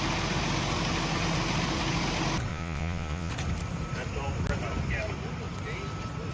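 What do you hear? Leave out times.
Fire trucks' diesel engines idling with a steady low rumble, changing abruptly at several cuts.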